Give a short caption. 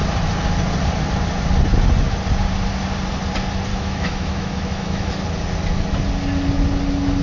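Small diesel shunting locomotive's engine running steadily as it hauls a four-wheeled coach slowly past, easing off a little as the coach rolls by.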